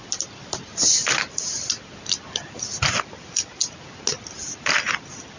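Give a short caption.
Lego plastic bricks clicking and tapping as they are handled and pressed together, a faint, irregular run of small clicks.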